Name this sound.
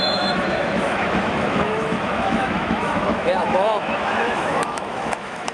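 crowd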